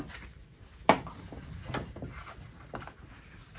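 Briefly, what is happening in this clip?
Metal wrenches clinking and knocking against metal as the bottom AC compressor mounting bolt is broken loose and backed out: scattered sharp clicks and taps.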